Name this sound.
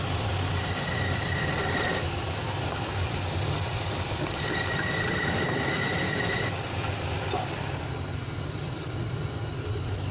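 wood lathe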